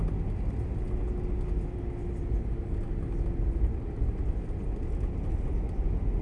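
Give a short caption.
Cabin noise of an airliner rolling out on the runway just after touchdown, with its ground spoilers raised: a steady low rumble with a faint steady engine tone.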